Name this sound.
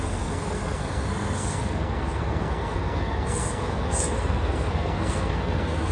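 bus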